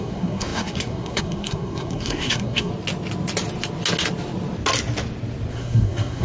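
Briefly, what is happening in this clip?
Scattered small clicks and taps of acrylic cutting plates, a metal die and cardstock being handled and fed through a manual die-cutting machine.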